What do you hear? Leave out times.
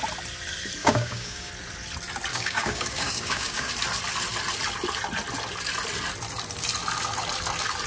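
Running, splashing water.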